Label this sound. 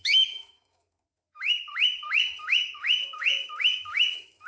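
cockatiel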